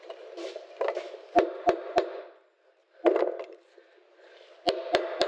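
Ball-pein hammer striking small copper nails into a wooden strip. There are three quick strikes about one and a half seconds in, one more a little after three seconds, then a faster run of strikes, about three a second, near the end.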